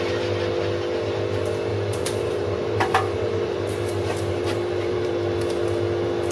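Pegas fine-cut bandsaw running idle with a steady hum, its thin blade not in the wood. Two sharp clicks from handling on the saw table about two and a half seconds in.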